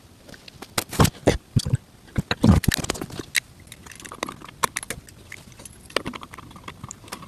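Irregular clicks, taps and crunching handling noises from hands working on the wiring and motor housing of a disassembled Hunter Reverse Aire ceiling fan. The sharpest knocks come a little over half a second in and around two and a half seconds in.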